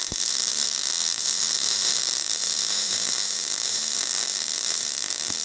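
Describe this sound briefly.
Electric arc welding a crank pin into a steel crank web.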